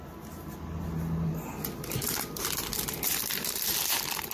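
Foil pack of 1991-92 Pro Set hockey cards being torn open by hand, the wrapper crinkling and ripping in quick crackly bursts. It starts about two seconds in and grows loudest near the end.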